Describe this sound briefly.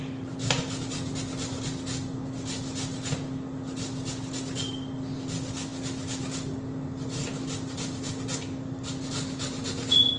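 A carrot being grated by hand on a flat metal grater: a steady run of short rasping strokes under a steady low hum.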